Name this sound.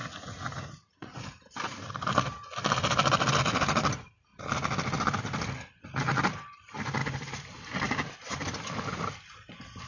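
snow plow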